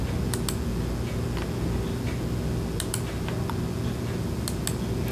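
Three faint pairs of computer mouse button clicks, each pair a quick press and release, over a low steady hum. The pairs fall about half a second in, about three seconds in, and near the end.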